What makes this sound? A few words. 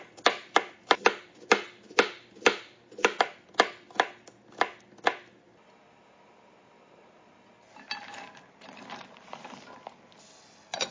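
vegetable peeler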